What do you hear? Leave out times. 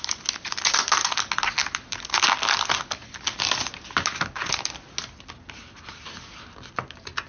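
Clear plastic wrapper crinkling and tearing as it is pulled off a paper envelope by hand.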